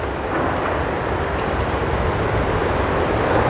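Steady outdoor rushing noise, growing slightly louder, with no distinct events.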